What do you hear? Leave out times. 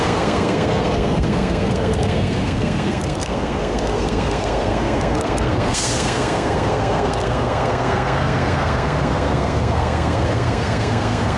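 Road traffic moving over the railroad crossing.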